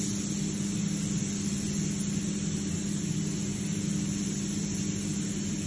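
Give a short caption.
Gravity-feed paint spray gun hissing as it sprays a car body, over the steady drone of the paint booth's air handling.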